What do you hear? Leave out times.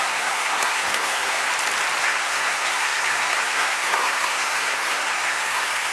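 A large audience applauding steadily.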